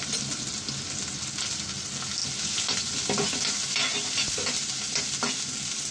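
Chopped onions, cumin, mustard seeds and curry leaves sizzling in hot mustard oil in a metal pan. They are stirred with a spatula that scrapes and clicks against the pan now and then, with the longest scrape near the end.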